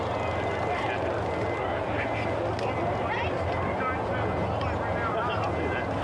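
Distant, scattered shouts and calls from players and spectators across an open football field, over a steady low hum.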